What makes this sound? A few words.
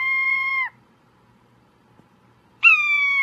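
bird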